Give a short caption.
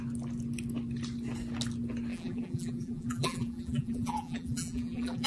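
A person chewing a mouthful of soft food with lips closed: soft wet mouth sounds and small clicks.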